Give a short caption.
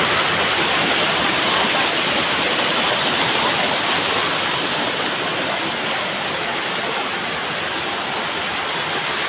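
A rocky mountain stream rushing and splashing over boulders in small cascades: a loud, steady rush of water.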